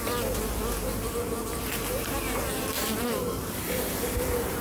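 A calm honey bee colony humming steadily over an open hive, with single bees buzzing close past in short rising and falling whines. A dull bump sounds about four seconds in.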